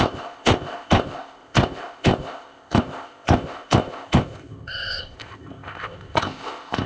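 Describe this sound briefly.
Rapid semi-automatic fire from a CZ TSO pistol: dozens of sharp shots in quick strings, many fired as pairs.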